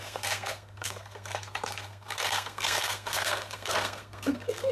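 Clear plastic wrapping crinkling and rustling in quick, irregular crackles as a small packaged item is unwrapped and handled, over a steady low hum.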